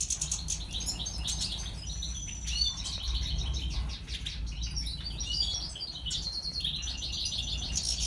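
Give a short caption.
Aviary goldfinches chirping and twittering continually, with rapid buzzy trills and occasional wing flutters. A low rumble rises and falls underneath.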